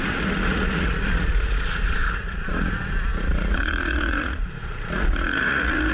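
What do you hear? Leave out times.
Motocross dirt bike engine heard from the rider's helmet, revving hard and rising and falling in pitch again and again as the bike accelerates, shifts and backs off through the corners, with clatter from the rough track.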